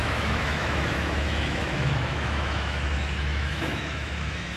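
Steady low rumble under a broad even hiss of background noise, with no distinct events.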